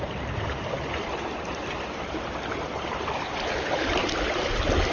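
River water flowing steadily, the continuous rush of a shallow stream current.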